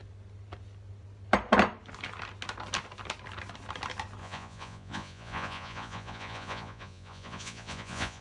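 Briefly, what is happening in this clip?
Plastic bag of tapioca starch crinkling and rustling as the starch is poured, with clicks and knocks of a ceramic mug against a glass bowl.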